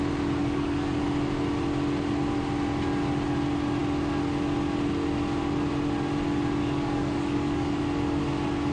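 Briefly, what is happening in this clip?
John Deere tractor's diesel engine running steadily, driving a PTO flail mower through grass. It makes a loud, even drone with a strong steady hum that does not change.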